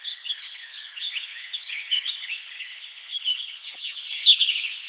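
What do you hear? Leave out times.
A chorus of several songbirds singing together.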